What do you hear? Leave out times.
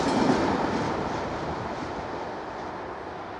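Freight train of open-top wagons rolling past at speed, wheels giving a steady clickety-clack over the rails.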